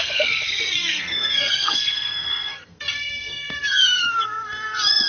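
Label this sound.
cat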